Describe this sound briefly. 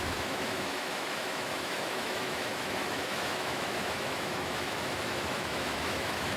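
Torrential rain and wet-road noise around a moving Hino Selega HD coach: a loud, dense, steady rushing hiss.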